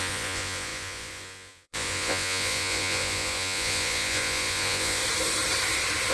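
Chicken wings and potatoes sizzling in oil in a nonstick wok as they are stirred with a wooden spatula, with a few light knocks of the spatula. The steady sizzle fades out about one and a half seconds in and cuts back in suddenly.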